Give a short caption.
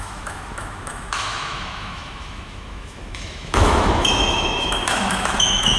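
Table tennis ball being struck by bats and bouncing on the table. First come a few scattered light taps.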